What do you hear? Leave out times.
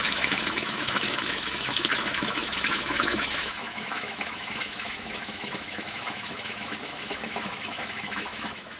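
Steady running and splashing water.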